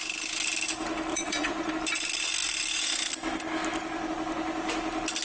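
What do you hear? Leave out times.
A steady machine hum.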